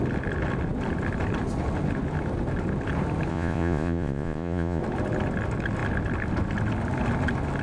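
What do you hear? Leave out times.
Daihatsu Charade G102's 1.3-litre four-cylinder engine running hard in a dirt autocross race, its pitch climbing and dropping again and again as the driver accelerates, shifts and lifts for corners, over a haze of wind and road noise.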